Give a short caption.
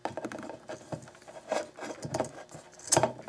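Scissors cutting through rough rope: a run of irregular snips and scraping clicks.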